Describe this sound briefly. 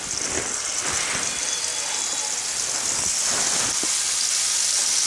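Mustard-coated fish fillets frying in hot oil in a nonstick pan.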